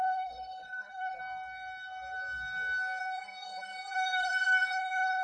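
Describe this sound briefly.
Federal Signal 2001-130 rotating outdoor warning siren sounding a steady tone, alerting for a severe thunderstorm warning.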